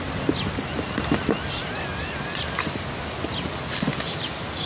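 A Belgian Malinois puppy eating from a hand: scattered sharp clicks and smacks of its mouth chewing and snapping at the food, with faint high chirps behind.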